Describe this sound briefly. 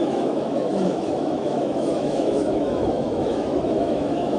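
Steady stadium crowd noise: many voices chattering and calling at once, with no single voice standing out.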